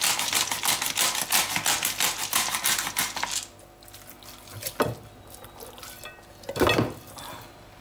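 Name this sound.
pepper grinder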